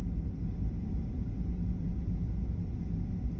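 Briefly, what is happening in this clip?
Steady low rumble of a Boeing jet airliner's engines and airflow heard from inside the cabin on final approach.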